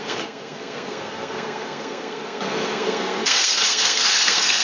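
Jefferson MIG welder running gasless flux-cored wire, its arc crackling loudly as a weld is laid on the steel of an oil drum. The arc strikes about three and a half seconds in.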